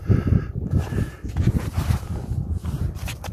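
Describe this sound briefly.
Footsteps through dry prairie grass, a few short crisp rustles, over an uneven rumble of wind on the microphone.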